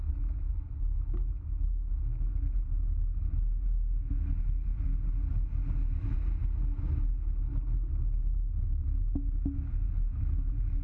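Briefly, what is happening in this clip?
Wind rushing over a wing-mounted action camera on a hang glider in flight: a loud, steady low rumble with no break.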